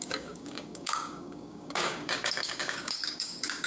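The lid of a glass jar of minced garlic is twisted off, then a metal spoon clinks and scrapes against the inside of the glass jar in a run of quick clicks, with a sharper knock about one and a half seconds in.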